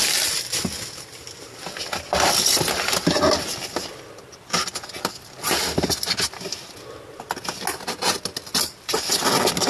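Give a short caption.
Plastic shrink-wrap on a trading card hobby box being slit with a box cutter and torn off, crinkling and crackling in bursts with quieter pauses between.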